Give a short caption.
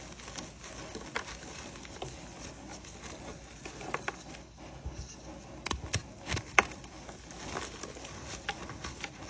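Reformed chalk blocks being squeezed and broken apart by hand, crunching and crumbling, with dry chalk powder rubbing between the fingers. Irregular soft crackles throughout.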